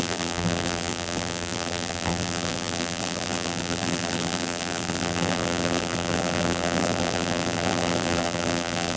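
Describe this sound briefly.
Seven-brush roll-over car wash machine running: water jets spraying on a car with a steady hiss while the brushes spin.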